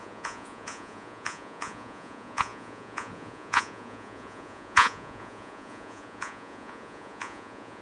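Chalk tapping and clicking against a greenboard as letters are written, one sharp click with nearly every stroke. There are about a dozen at irregular spacing, the loudest about four and a half seconds in.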